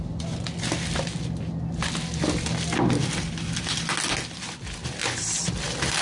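Clear plastic wrapping crinkling and tearing as hands peel it off a cardboard product box, in irregular bursts, with a sharp knock about three seconds in.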